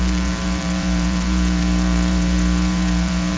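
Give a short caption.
Steady electrical hum with a hiss over it, the noise of a soundless archival film transfer.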